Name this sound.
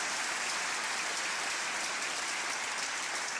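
applause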